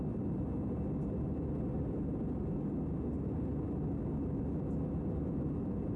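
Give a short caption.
Steady cabin noise of an Airbus A320 in flight, heard from a window seat: the drone of the jet engines and rushing airflow, with a thin steady high whine over it.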